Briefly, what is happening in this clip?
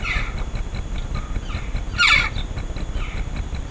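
Jackdaws calling: about nine short, sharp calls, each falling in pitch, at irregular intervals, faint over a steady hiss.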